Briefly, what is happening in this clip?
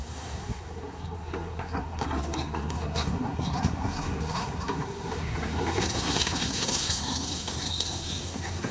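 Caterpillar hydraulic excavator running under load with a steady diesel engine drone as its bucket pushes through brush, with frequent cracking and snapping of branches.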